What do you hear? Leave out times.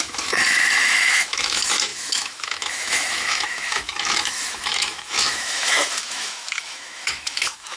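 Leftover water running and dripping out of a water line, opened by pulling off the water meter, into a bucket, with scattered clinks and knocks of the metal fittings.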